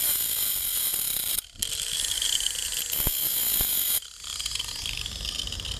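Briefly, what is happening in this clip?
Angle grinder sharpening a chainsaw chain's cutters in place on the bar: clicking and rattling of the chain's links as it is moved along the bar.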